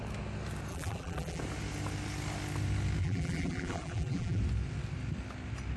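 Hoofbeats of an Arabian horse trotting over dry, soft field ground, heard as irregular low thuds that grow louder from about three seconds in, over a steady low rumble.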